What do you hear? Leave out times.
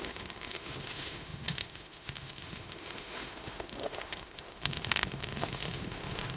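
Irregular crackling, rustling and clicking of work in a wood stove's firebox, which is full of old coal and ash.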